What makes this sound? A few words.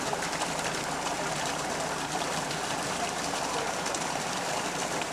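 running water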